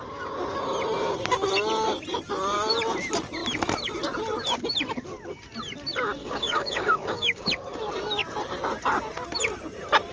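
A flock of chickens, mostly Kadaknath, clucking and calling, with many short, high calls that slide down in pitch. Scattered sharp clicks run through it.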